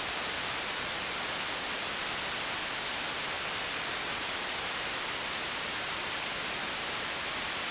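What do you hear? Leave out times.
Steady TV-static hiss, the 'sandstorm' noise of an untuned analog television, even and unchanging throughout and strongest in the upper range.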